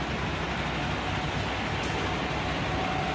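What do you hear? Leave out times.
Engine and pump of a road tack-coat sprayer running steadily with a high hiss, while bitumen is sprayed from a hose onto the road.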